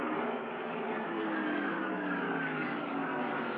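NASCAR Winston Cup stock cars' V8 engines running at race speed, a loud steady engine note whose pitch falls over the last couple of seconds as the cars go by.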